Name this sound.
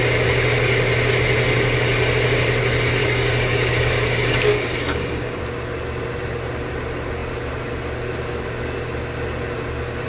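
machine motor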